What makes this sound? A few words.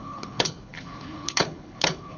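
drumsticks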